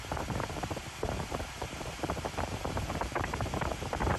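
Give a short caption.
Wind buffeting a phone's microphone outdoors.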